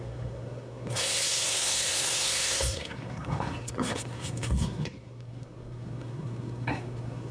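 Bathroom sink faucet turned on, water running into the basin for about two seconds before it is shut off suddenly. A few knocks and clicks follow, the sharpest about four and a half seconds in.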